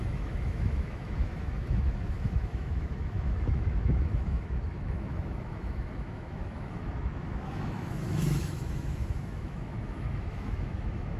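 Road and engine noise heard inside a moving car's cabin: a steady low rumble, with a brief louder swell about eight and a half seconds in.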